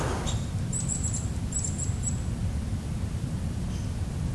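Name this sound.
songbird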